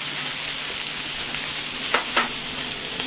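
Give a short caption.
Chicken wings sizzling steadily in hot oil in a frying pan.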